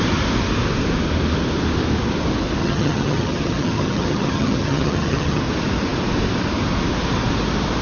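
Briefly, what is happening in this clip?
Surf breaking and washing up a sandy beach: a steady rush of waves, with an uneven low rumble of wind buffeting the microphone underneath.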